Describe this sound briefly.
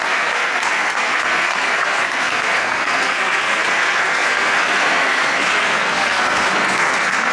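Audience applauding.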